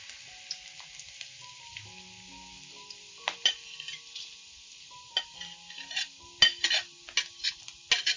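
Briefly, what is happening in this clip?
Diced onion hitting hot oil in a steel wok and sizzling loudly at once.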